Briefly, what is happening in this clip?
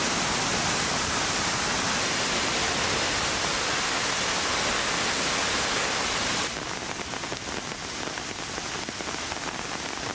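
Flooded Mena Creek falls and torrential rain: a steady, loud rush of water.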